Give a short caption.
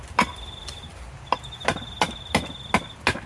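Small carving axe chopping a Banksia wood spoon blank on a chopping stump.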